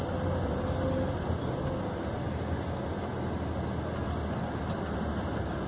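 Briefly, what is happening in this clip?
Coach engine running with steady low rumble and road and cabin noise, heard from inside the moving vehicle.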